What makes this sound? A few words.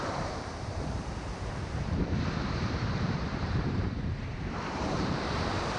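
ocean waves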